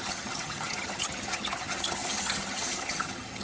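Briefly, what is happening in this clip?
Wire whisk scraping and clicking through a sizzling butter-and-flour roux in a pot.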